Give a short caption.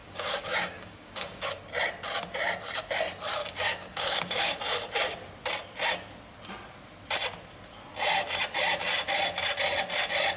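Jeweler's saw blade cutting through copper sheet on a wooden bench pin, in quick back-and-forth strokes.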